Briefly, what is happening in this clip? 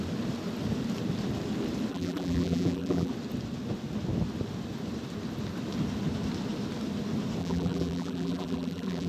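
Steady heavy rain on an open carriage of a moving narrow-gauge train, mixed with the train's low rolling rumble, with scattered sharp knocks throughout.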